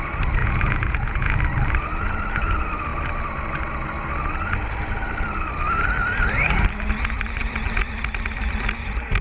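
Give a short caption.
Axial Wraith RC rock crawler driving over dirt and gravel, heard from a camera mounted on the truck. The electric motor and drivetrain whine rises and falls in pitch with the throttle, over a heavy rumble of tyres and chassis on the rough ground.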